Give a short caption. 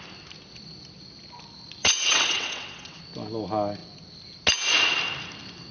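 A Volquartsen .22 pistol fired about a dozen times.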